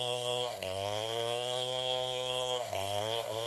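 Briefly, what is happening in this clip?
A powered wood-sawing machine running hard while cutting timber.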